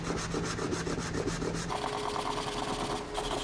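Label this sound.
sandpaper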